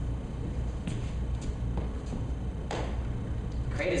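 Room tone with a steady low hum, broken by a few faint taps and one sharper click about two and a half seconds in.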